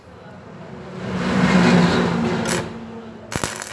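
Stick-welding arc crackling and sizzling as a short weld is run on the angle-iron joint, swelling for about two seconds and then dying away, with a low hum under it and a couple of sharp clicks near the end.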